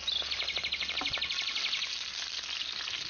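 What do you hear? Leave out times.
Oil and sliced onions with chillies sizzling and frying in a large iron kadai over a wood fire, with the clicks and scrapes of a metal slotted spoon stirring them. Birds chirp and trill in the background.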